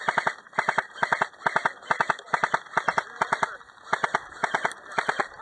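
Quick footsteps pushing through tall dry grass: a steady run of crunching, crackling steps, about two or three a second.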